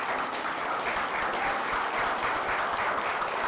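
A group of children and adults applauding, the clapping falling into a steady rhythm of about four claps a second.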